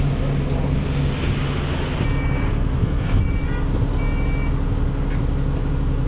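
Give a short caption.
Bus engine and road noise running steadily.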